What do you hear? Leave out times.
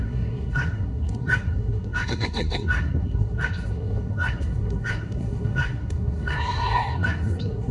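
A bird calling.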